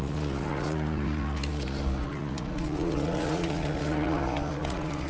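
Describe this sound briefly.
A steady droning hum with a row of even overtones holds through, with scattered clicks and knocks from a mountain bike rolling over rough trail.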